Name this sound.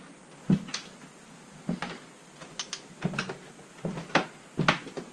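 footsteps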